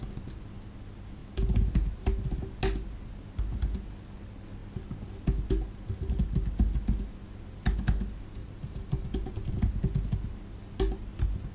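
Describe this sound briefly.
Computer keyboard typing: irregular runs of keystrokes with short pauses between them.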